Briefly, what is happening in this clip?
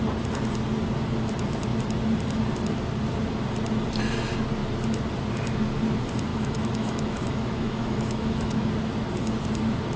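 Steady low mechanical hum with a constant pitch.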